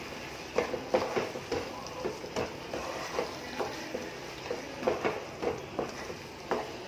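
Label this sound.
stirring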